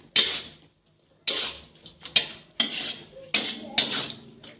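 A spatula scraping and knocking against a wok as vegetables and shrimp are tossed in a stir-fry. There are about six sudden, uneven strokes, with a short pause about a second in.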